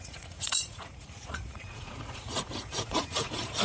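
Farrier's rasp working a horse's hoof: one sharp, loud stroke about a second in, then short regular strokes about three a second in the second half.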